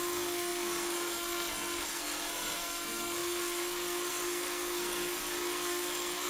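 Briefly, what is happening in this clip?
Steady machinery hum with a constant mid-pitched tone over a high hiss, unchanging throughout.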